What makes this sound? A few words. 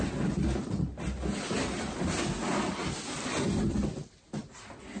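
cardboard box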